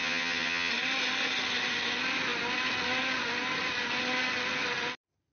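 Electric blender running steadily, pureeing aloe vera gel, cucumber peels and mint into a paste. It cuts off suddenly about five seconds in.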